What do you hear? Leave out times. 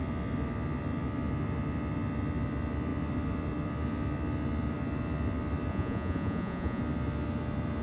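Airbus A321's CFM56-5B turbofan heard from inside the cabin beside the engine at climb thrust: a steady, loud rumble with a low hum and several held higher tones, the engine's buzz.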